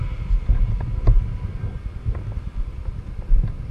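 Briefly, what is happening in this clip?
Kymco 125 cc scooter being ridden along.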